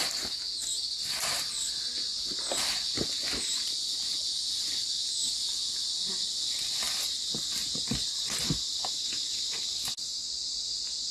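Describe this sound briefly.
Steady high-pitched chorus of insects.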